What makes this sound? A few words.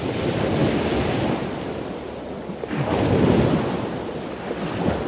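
ocean waves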